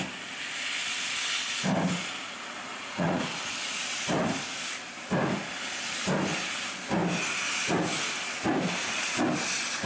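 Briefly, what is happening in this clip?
GWR Hall-class steam locomotive 4930 Hagley Hall pulling away from a standstill. Steam hisses from its open cylinder drain cocks while its exhaust chuffs begin slowly and quicken steadily as the train gets under way.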